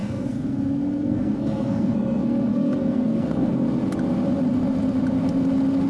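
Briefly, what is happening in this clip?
Car engine drone and road noise inside the cabin of a moving car, steady, with the engine note rising a little early in the drive.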